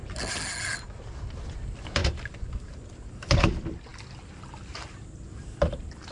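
A few sharp knocks and bumps against a boat's fiberglass hull as a landing net on a long pole is handled over the side, the loudest about three seconds in, with a short hissing rush near the start.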